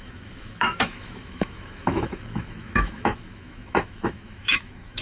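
A metal spoon clinking against a stainless steel mixing bowl, about ten short, sharp, irregular clinks.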